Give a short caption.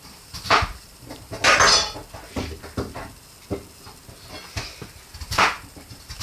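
Hoover Dynamic front-loading washing machine in its rinse: scattered sharp knocks and clanks as the wet load, a denim jacket among it, drops in the drum.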